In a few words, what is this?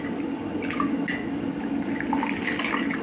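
milk packet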